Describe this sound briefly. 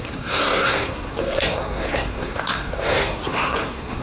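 Close-up eating sounds of spicy field snails pulled off toothpicks and chewed: several short noisy sucks and breaths, with scattered sharp mouth clicks.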